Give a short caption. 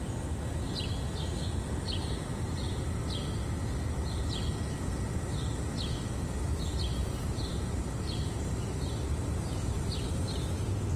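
Outdoor ambience.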